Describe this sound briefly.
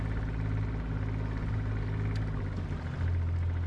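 Outboard motor running steadily as a small skiff moves under way, a low, even drone.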